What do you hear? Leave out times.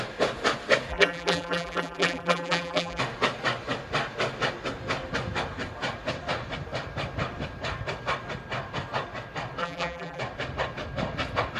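Soviet L-class 2-10-0 steam locomotive L-2198 chuffing as it pulls a passenger train away: sharp exhaust beats that come quicker as it picks up speed. The beats grow duller and fainter as the train moves off.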